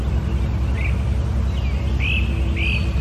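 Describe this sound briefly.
A bird calling.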